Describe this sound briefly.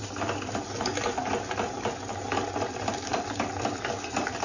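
Electric meat grinder running with a steady motor hum and a rattling of the auger and cutting plate as it grinds an ice cream bar.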